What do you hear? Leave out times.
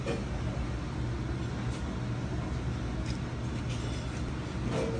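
Steady low hum and noise of commercial kitchen machinery.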